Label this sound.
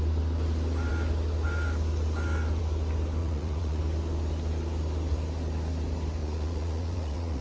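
background rumble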